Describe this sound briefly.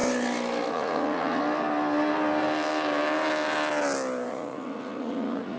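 Engines of a field of classic racing sidecar outfits accelerating hard away from a race start, several notes climbing together.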